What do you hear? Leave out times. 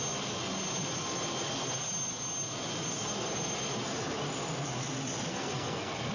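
Aluminium-profile CNC machining center running, with constant machine noise and a thin, high, steady whine from its HSD electro-spindle.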